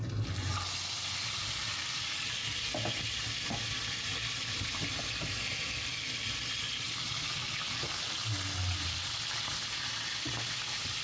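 Whole fish frying in hot oil in a pan: a loud, steady sizzle that starts about half a second in as the fish goes into the oil, with a few light clicks of a metal spatula.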